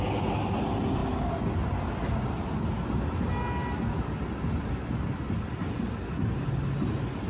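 City transit bus engine running as the bus pulls away, over a steady rumble of street traffic. A brief high tone sounds about three and a half seconds in.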